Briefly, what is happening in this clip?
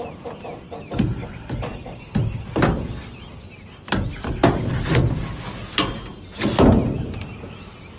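Birds calling with short, repeated arched chirps, over a scatter of knocks and thumps on the boat's deck.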